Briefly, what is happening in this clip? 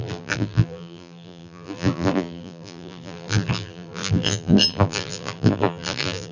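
Tools and metal parts being handled on a workbench.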